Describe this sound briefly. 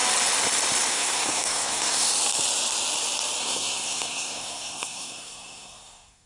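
Stir-fried goya champuru sizzling in a hot iron wok, with a few sharp clicks of a wooden spatula against the pan.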